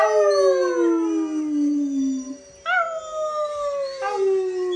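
Siberian husky puppy howling: three long howls one after another, each sliding slowly down in pitch.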